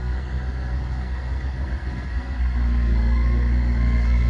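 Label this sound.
bulldozer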